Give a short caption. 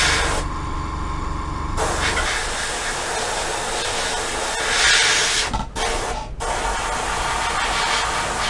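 Gravity-feed airbrush spraying paint: a steady hiss of air and paint.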